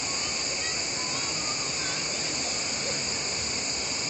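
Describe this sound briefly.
Steady, high-pitched chorus of insects, several shrill tones held without a break.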